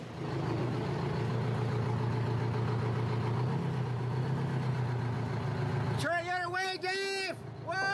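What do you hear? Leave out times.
The Walter RDUL truck's engine running under load as the truck is driven.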